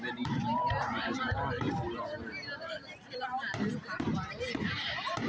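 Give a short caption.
Voices of a crowd talking, with the sharp bangs of a fireworks display breaking through several times.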